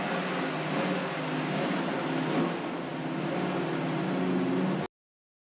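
Freshly rebuilt small-block Chevrolet V8 with Holley Sniper EFI running steadily on its first start-up, a new camshaft and aluminum heads being run in. One brief click about two and a half seconds in; the sound cuts off suddenly about four and a half seconds in.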